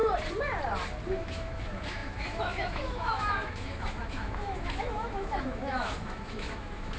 Shífēn St, New Taipei City - soundwalk